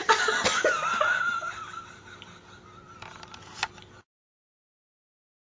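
A woman laughing in a high, wavering voice, loud at first and then trailing off. The sound cuts to silence about four seconds in.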